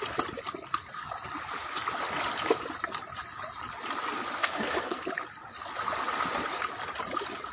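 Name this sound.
sea waves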